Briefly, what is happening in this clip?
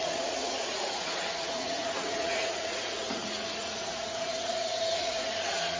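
Stick vacuum cleaner running steadily on a hard floor, with a constant high motor whine over the rush of suction.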